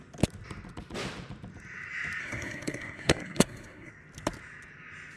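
Sharp keystrokes on a laptop keyboard: a handful of loud, separate clicks spread over a few seconds. A hoarse, noisy sound runs from about one and a half to two and a half seconds in.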